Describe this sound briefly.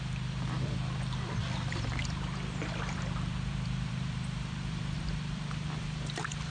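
Water trickling and sloshing around a kayak, with scattered small drips and knocks, over a steady low hum.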